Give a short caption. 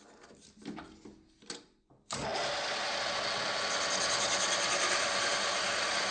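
A brass rod is set into a metal lathe's three-jaw chuck with a few light clicks and knocks.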